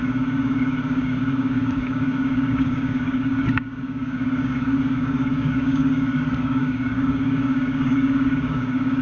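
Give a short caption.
Tractor engine running steadily as it pulls a forage harvester chopping corn silage, a constant drone with a strong steady tone.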